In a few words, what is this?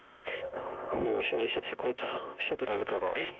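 radio voice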